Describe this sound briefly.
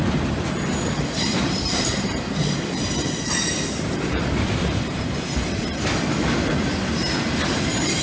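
A long string of empty railroad flatcars rolling past: a steady rumble and clatter of steel wheels on the rails.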